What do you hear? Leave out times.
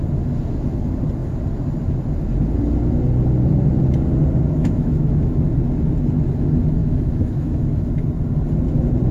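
Engine and tyre noise heard inside a car's cabin while it cruises on an expressway.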